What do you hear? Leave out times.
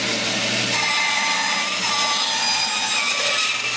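Rikon 14-inch bandsaw running.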